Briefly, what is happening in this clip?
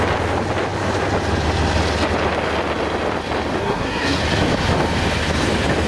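Diesel freight train passing close by.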